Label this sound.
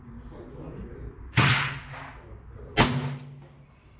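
revolver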